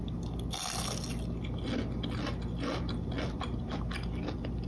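Someone biting into deep-fried battered fish fillet with a crispy crust, a loud crunch about a second in, then chewing with short crackly crunches of the batter.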